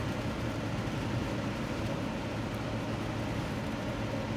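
Steady engine and road noise heard from inside a vehicle's cab while driving at highway speed: an even rumble with a low, constant hum.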